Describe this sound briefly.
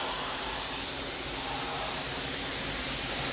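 Gravity-feed compressed-air paint spray gun hissing steadily as it lays clear coat on a car body, the hiss swelling and easing with the gun's passes. A steady low hum runs beneath.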